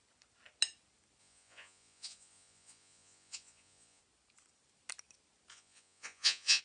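Small plastic lipstick tubes clicking and tapping in the hands as their caps are pulled off: one sharp click about half a second in, scattered clicks, then a quick run of the loudest clicks near the end.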